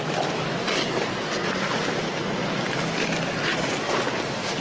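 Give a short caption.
Steady outdoor background noise with a handful of short, sharp clicks and rustles scattered through it.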